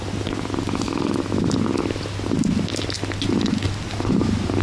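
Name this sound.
cat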